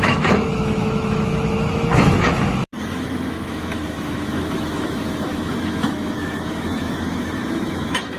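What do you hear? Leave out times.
Hitachi ZX hydraulic crawler excavator running steadily with a constant hum and whine. Scattered knocks and scrapes come as the bucket works over the rock of a slope face.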